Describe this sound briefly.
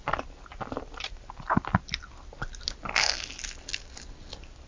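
A person biting into and chewing crisp croffles (croissant waffles), a steady stream of small crackling crunches with louder bites here and there.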